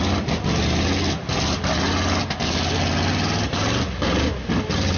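Lifted 4x4 Jeep's engine running hard under heavy throttle as it churns through a deep mud pit. The engine note holds steady, with several brief dips about one and a half, two and a half and four seconds in.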